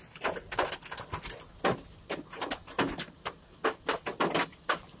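Hailstones striking hard surfaces close by in a steady patter of sharp, irregular clacks, about four a second.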